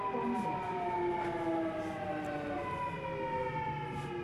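Subway train's electric traction motors whining inside the car, several tones falling steadily in pitch as the train slows into a station, over the rumble of the wheels on the track.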